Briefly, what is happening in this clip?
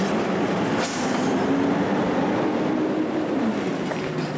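Diesel engine of a Condor garbage truck with an Amrep HX-450 automated side-loader body, revving up and down again and again as its hydraulic arm lifts and dumps carts. Mechanical clatter throughout.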